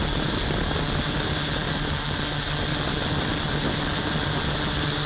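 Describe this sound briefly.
Hexacopter's six electric motors spinning 11-inch propellers, a steady multi-tone drone heard from the camera on board the craft.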